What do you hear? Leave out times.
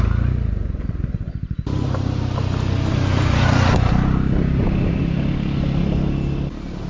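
Segway Snarler AT6 L ATV's 570 cc single-cylinder four-stroke engine pulling away loudly, fading into the distance.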